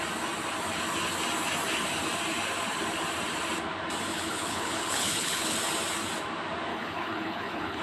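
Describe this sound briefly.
Steady, loud rushing air in a paint spray booth: a gravity-feed spray gun hissing compressed air and paint over the booth's ventilation, laying down a first coat.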